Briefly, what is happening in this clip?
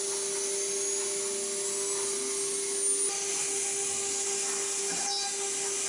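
Steady high whine of a Blue Elephant ELE1325ATC CNC router spindle running while it machines door lock holes in a wood panel.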